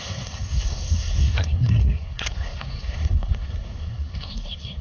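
Wind rumbling on the microphone beside open water, with scattered faint clicks. Near the end come a few short bird chirps that fall in pitch.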